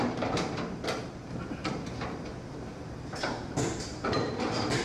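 Knocks and scraping of a finned motor stator housing being set on its side and slid onto the steel shelf of a metal shop cart. There are several sharp metal-on-metal clunks, one ringing briefly about four seconds in.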